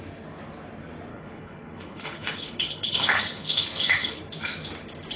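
Hot oil in an aluminium kadai starting to sizzle hard about one and a half seconds in, as chopped onion goes in to fry, with irregular scrapes and clinks of stirring. Before that there is only a low steady hum.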